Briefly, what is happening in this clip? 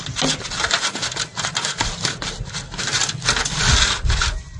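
Hands working pizza dough and handling plastic clamshell food containers: irregular rubbing and scraping with light clicks, over a low wind rumble on the microphone.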